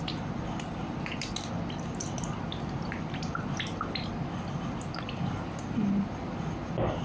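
Squid cooking in a pan of its own liquid and seasoning: a steady low bubbling with many small pops and ticks, and one dull knock about seven seconds in.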